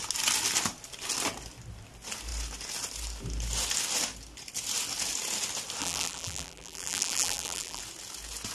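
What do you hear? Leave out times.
Thin clear plastic bag and bubble-wrap packaging crinkling and rustling in irregular bursts as a glass bathroom scale is pulled out of it by hand, with occasional dull low thuds from handling.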